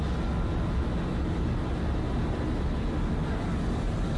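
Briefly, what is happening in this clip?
Loud, steady low drone of a ship's machinery in the steering gear room, the main engine running in the background, with a faint steady whine over the rumble.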